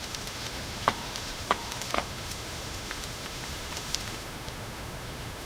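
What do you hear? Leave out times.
Meat and caul fat sizzling on a hot stone: a steady hiss with scattered crackles and pops.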